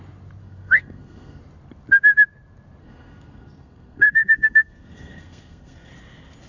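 Whistling to call a dog: one quick rising whistle, then three short, sharp notes at one pitch, and about two seconds later a quicker run of five more.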